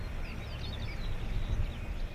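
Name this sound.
bird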